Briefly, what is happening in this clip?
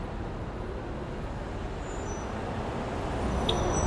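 Steady outdoor ambience with faint high bird chirps.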